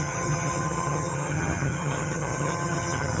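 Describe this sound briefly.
Electric pottery wheel running at a steady speed, its motor giving a constant hum and whine that wavers slightly in pitch, while wet clay is being centred by hand on the spinning wheel head.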